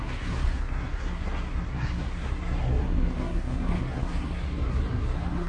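A boat's engine running steadily under way, with water rushing past the hull and wind buffeting the microphone.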